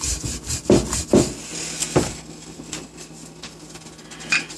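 Wooden rolling pin rolling out a stuffed paratha on a round wooden board, with a few sharp knocks against the board, the loudest about a second in.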